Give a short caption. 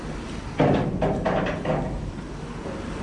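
Street traffic: several vehicles pass one after another over a steady background of road noise.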